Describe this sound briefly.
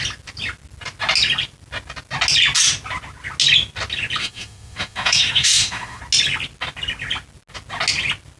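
Pet budgerigars chirping: a steady run of short, high chirps, with a few louder, sharper ones among them.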